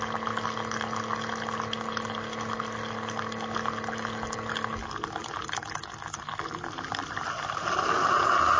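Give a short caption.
Single-serve pod coffee maker brewing.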